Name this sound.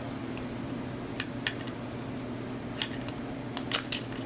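fuse block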